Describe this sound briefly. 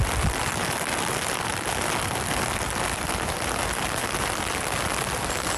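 Steady rain falling, a dense even hiss throughout.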